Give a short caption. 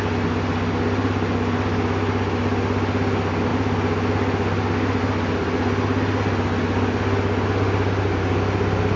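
Suzuki Let's 5 scooter's fuel-injected 49cc four-stroke single-cylinder engine idling steadily.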